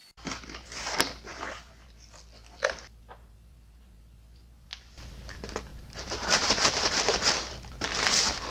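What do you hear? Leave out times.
Packing tape being torn off a cardboard box and plastic packaging crinkling as the parcel is opened, in several irregular bursts of tearing and rustling with short pauses between.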